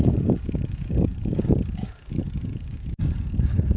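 Wind buffeting a helmet-mounted action camera's microphone, an uneven low rumble that swells and fades, with a momentary dropout about three seconds in.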